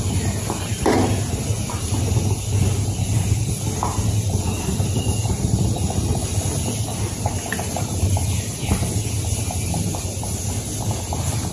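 A metal ladle clinks once against a metal serving bowl about a second in, with a short ring, followed by a few softer taps as curry is spooned out, over a steady low hum.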